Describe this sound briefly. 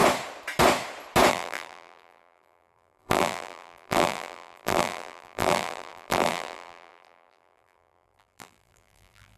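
Sig P365 pistol firing at steel silhouette targets, each shot with the clang of the steel and a short ringing tail.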